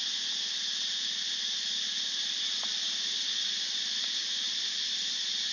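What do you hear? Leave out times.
Insect chorus droning steadily: one unbroken high-pitched buzz that holds the same pitch and loudness throughout.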